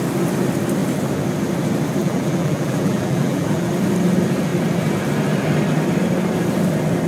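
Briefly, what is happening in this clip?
A boat's hull pushing through river ice: a steady rushing and grinding of broken ice slabs and water along the side, over a low, steady engine drone.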